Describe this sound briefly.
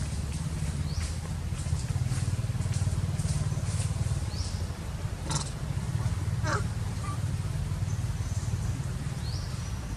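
Outdoor ambience: a steady low rumble like distant engine traffic.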